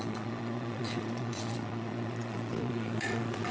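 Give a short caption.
Electric shop machine motor humming steadily, with scattered light clicks and taps.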